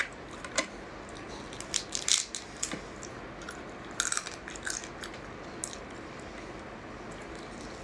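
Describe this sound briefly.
Close-up eating of raw crab: wet chewing and sucking of crab meat, with irregular sharp clicks and crackles of shell.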